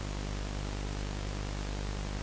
VHS VCR hum B
VHS Hum made in audacity when playing around with frequencies
vcr, vhs, 80s